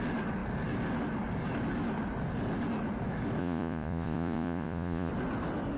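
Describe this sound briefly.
Frecciarossa high-speed electric train running through the station at speed without stopping.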